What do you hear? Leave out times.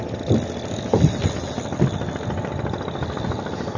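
Boat engine running steadily.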